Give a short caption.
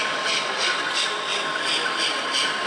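O-scale model steam tram locomotive running slowly.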